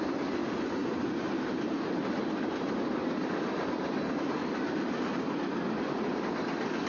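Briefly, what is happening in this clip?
Freight cars of a manifest train rolling past on steel rails: a loud, steady rumble of wheels on track that keeps on without a break.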